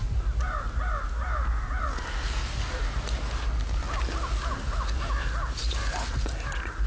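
Birds calling in two runs of quick repeated notes: one in the first two seconds, the other from about four to six seconds in. A few light clicks are heard between them.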